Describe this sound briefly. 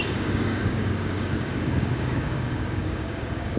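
Motorcycle ride at low speed: the engine running steadily under a rumble of wind and road noise on a helmet-mounted phone's microphone.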